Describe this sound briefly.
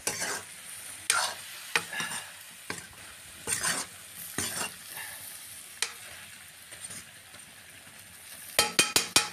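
A steel ladle stirs and scrapes vegetables in a black iron kadhai over a steady high sizzle of frying.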